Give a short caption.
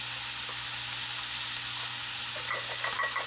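Pork and pork liver sizzling as they sauté in a pan.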